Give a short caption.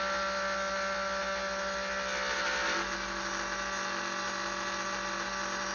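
Hobby CNC router milling a wooden board.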